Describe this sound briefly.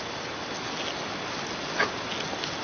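Papery wasp-nest comb rustling and crackling lightly as it is handled.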